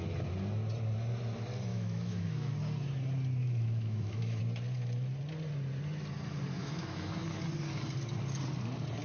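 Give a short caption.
Several small-hatchback stock-car engines racing together on a dirt track, each revving up and down through the gears, their overlapping pitches rising and falling.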